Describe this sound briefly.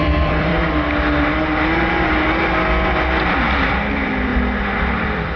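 Yamaha Apex snowmobile's four-cylinder four-stroke engine under hard throttle lifting the skis.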